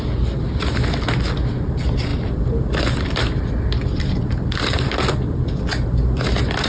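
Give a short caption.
Clear plastic zip-top specimen transport bag crinkling and rustling in gloved hands as blood collection tubes are put into it, with scattered short crackles and small clicks.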